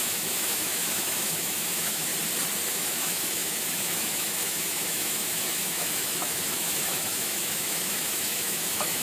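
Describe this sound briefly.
Steady, even rushing of running water.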